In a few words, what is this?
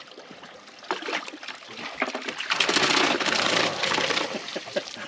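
water splash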